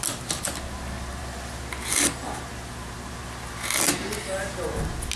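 Sharp clicks of a small blade nicking the edge of a thin sheet-wax feather to cut in imperfections: a few quick light ones at the start, then two louder ones about two seconds apart.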